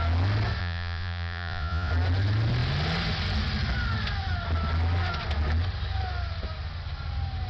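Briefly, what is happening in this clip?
Lifted Jeep Wrangler YJ's engine working at low speed as it crawls over creek-bed rocks.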